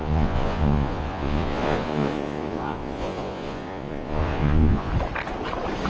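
Wind buffeting the microphone over small waves lapping, a steady rushing with gusts.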